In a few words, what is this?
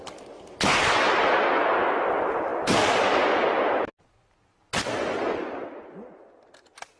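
gunshot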